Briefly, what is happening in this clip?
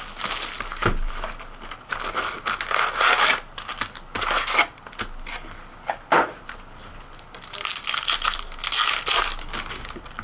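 Shiny wrappers of Panini Contenders Football trading-card packs being torn open and crinkled, in repeated irregular bursts.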